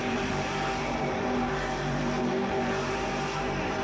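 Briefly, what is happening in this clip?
Monster truck's supercharged V8 engine held at high revs while the truck spins donuts in the dirt, its note swelling and easing as the throttle is worked.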